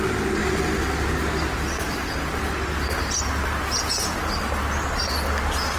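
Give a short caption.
Outdoor ambience: a steady low rumble of distant traffic, with a few faint, short bird chirps scattered through it.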